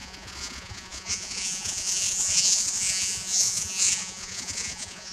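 Shrill squawking animal calls, a few loud ones bunched together from about one to four seconds in, over a steady low hum.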